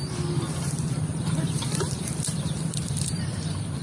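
Cast net being handled: a few sharp clicks, the loudest a little past halfway, over a steady low hum, with faint bird calls.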